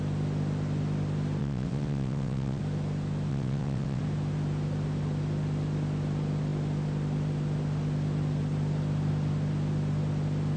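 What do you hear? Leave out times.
Steady electrical hum made of several low tones, under an even hiss, unchanging throughout: the noise floor of an old film transfer with no recorded sound of its own.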